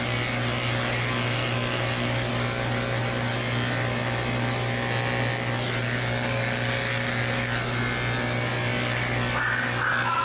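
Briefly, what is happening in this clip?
Electric pet clippers humming steadily while shaving off a matted coat.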